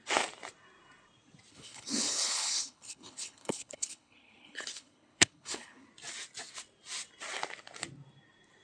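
Fingers crushing and raking kerosene-dampened naphthalene powder on a plastic sheet, giving irregular crunching and rustling, with a longer scrunch about one and a half seconds in. A single sharp click about halfway through is the loudest sound.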